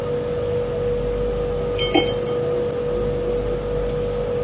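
A metal fork clinks twice against a glass plate about two seconds in, over a faint steady hum.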